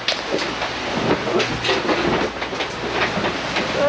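Wind rushing over a handheld action camera's microphone, with irregular knocks and clicks as the camera is handled and turned, over a low steady hum.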